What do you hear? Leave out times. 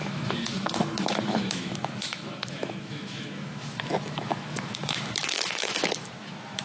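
A poodle chewing a plastic water bottle: scattered sharp crackles and clicks of the thin plastic under its teeth.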